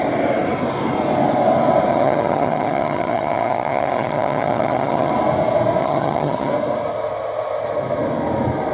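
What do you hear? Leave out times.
Electric model-railway motor car running along the track, its motor hum and wheel rolling noise carried straight into the camera mounted on it by a magnet: a steady drone with a few sharp clicks.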